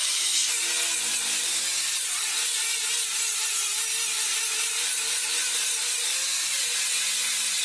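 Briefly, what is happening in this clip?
Power tools working wood. An angle grinder fitted with an abrasive disc grinds and sands a carved wooden railing piece, its motor whine dipping under load.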